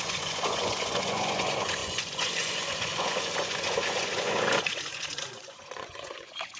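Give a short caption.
Water gushing and splashing from the outlet of a homemade 12 V pump built on a 775 DC motor, spraying into a plastic bucket and pouring onto wet ground.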